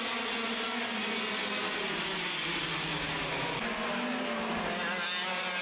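A pack of 100cc two-stroke racing kart engines running hard at high revs. Several engines sound at once, their pitches rising and falling as the karts pass and change speed.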